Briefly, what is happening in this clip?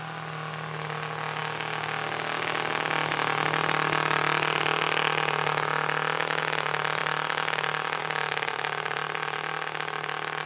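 The 138cc water-cooled twin-cylinder four-stroke gasoline engine of a homemade radio-controlled model boat, running steadily at speed.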